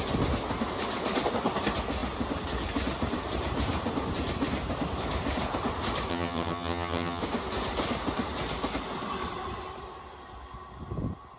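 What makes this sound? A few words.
train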